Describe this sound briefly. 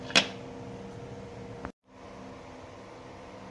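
Steady mechanical hum with a low rumble from a stove with a pressure cooker heating on it, the cooker not yet whistling. A few sharp clicks break it.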